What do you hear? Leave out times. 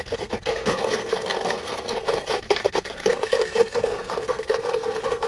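Hands rubbing and scratching a car seat's upholstery and headrest.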